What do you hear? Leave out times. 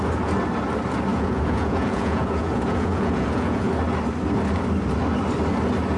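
Horse tram's wheels rolling on the street rails, a steady rumble with some rattling clatter.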